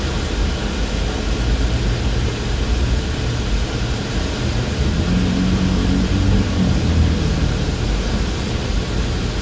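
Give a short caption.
Steady low rumble of a car idling, heard from inside its cabin.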